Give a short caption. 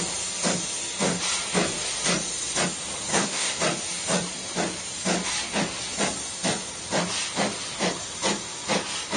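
BR Standard Class 2MT 2-6-0 steam locomotive No. 78019 working a train.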